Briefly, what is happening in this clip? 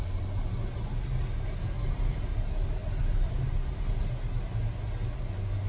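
A car driving along, heard from inside the cabin: a steady low rumble of engine and road noise.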